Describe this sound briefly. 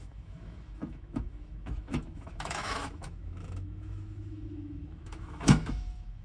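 Scattered light clicks and knocks over a low steady hum.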